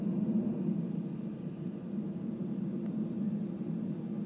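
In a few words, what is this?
jet engine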